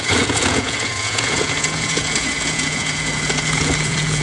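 An engine running steadily at idle; its hum settles onto one even pitch about one and a half seconds in.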